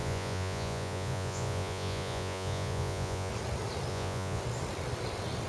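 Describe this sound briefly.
Steady low buzzing hum with a few faint clicks and ticks.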